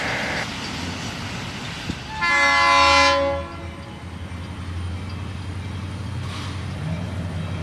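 Diesel locomotive air horn sounding one loud blast of about a second, about two seconds in, over a low steady rumble of the train.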